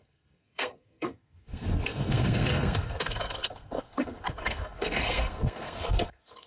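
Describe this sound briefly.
Metal exhaust parts and tools being handled as a motorcycle muffler clamp is fitted: a few scattered clicks.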